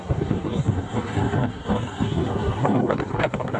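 Express train running at full speed, heard from inside a coach at an open window: a steady wheel-on-rail rumble with wind buffeting the microphone. A quick run of sharp clacks comes near the end.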